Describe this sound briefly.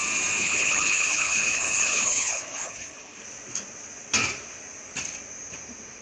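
Cordless drill driving screws.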